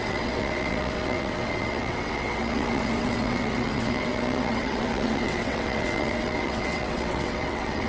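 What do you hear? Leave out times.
Shark Navigator upright vacuum cleaner switching on.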